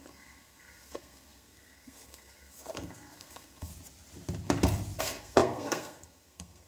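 Shrink-wrapped cardboard phone box handled and turned over on a wooden table: scattered soft knocks and rustles, loudest about four and a half to six seconds in.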